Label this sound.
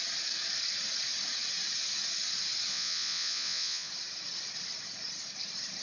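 steam locomotive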